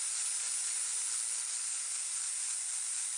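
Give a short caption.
Angle grinder running steadily while grinding steel to clean up welded joints, a constant grinding hiss with a faint steady whine of the motor.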